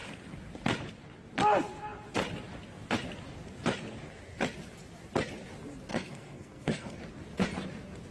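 Honour-guard soldiers' boots stamping in unison on stone paving as they march in step, a sharp stamp about every three-quarters of a second, about a dozen in all. A brief pitched sound, like a short shout, rides over one stamp about one and a half seconds in.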